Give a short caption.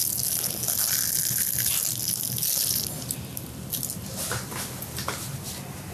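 A knife sawing through the crisp, baked puff-pastry crust of a Wellington: a dense run of crackles and crunches.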